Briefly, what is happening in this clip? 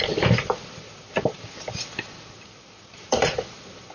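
Small toiletry bottles being handled and packed into a wristlet: scattered soft clicks, taps and rustles at irregular intervals.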